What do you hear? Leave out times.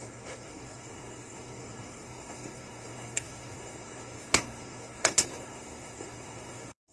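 Pork in shrimp-paste sauce sizzling steadily in a metal wok, while a metal spoon stirs it and clinks sharply against the pan at irregular moments.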